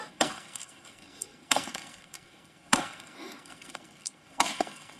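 Hollow-ground stainless steel machete chopping into a firewood log: four sharp chops, a little over a second apart.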